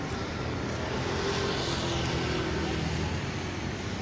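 A motor vehicle passing: a steady low engine hum, with a hiss that swells around the middle and fades again.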